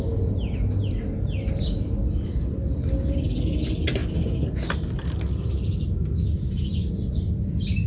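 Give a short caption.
Small birds chirping.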